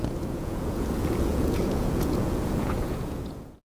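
Steady low outdoor background rumble, with a sharp click right at the start and a couple of faint ticks, fading out just before the end.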